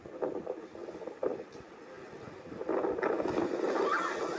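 Wind buffeting a handheld phone microphone aboard a tour boat, over engine and water noise, with a few knocks. It gets louder about three seconds in, with raised voices near the end.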